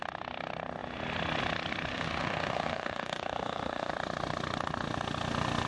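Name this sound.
helicopter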